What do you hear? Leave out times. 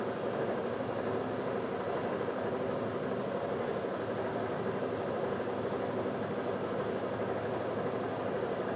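Milling machine running steadily: a constant hum and whir with no cuts, knocks or changes in pitch.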